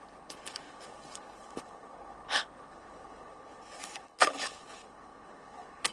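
Leather shoes stepping in dry grass and twigs: scattered crunches and small snaps, with a short breathy rush about two and a half seconds in. The loudest, sharpest snap comes about four and a half seconds in.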